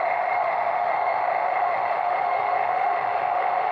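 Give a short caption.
Sound decoder in an O scale brass SD70 model diesel locomotive playing a steady EMD diesel prime mover sound through the model's small speaker as the locomotive runs along the track.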